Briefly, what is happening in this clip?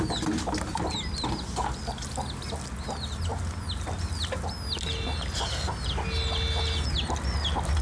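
Domestic chickens clucking, with small birds chirping repeatedly throughout and a few sharp knocks.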